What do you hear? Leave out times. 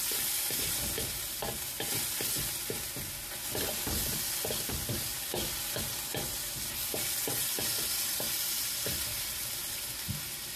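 Sliced chicken sizzling in a hot steel wok while a wooden spatula stirs it, scraping and tapping against the pan.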